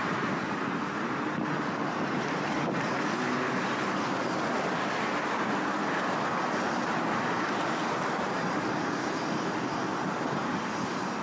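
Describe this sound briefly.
Twin-engine jet airliner on landing approach, gear down.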